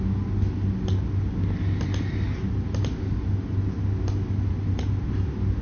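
About five scattered single clicks from a computer mouse and keyboard, over a steady low hum of room noise.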